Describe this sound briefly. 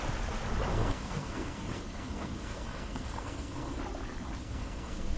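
A person diving into a reservoir.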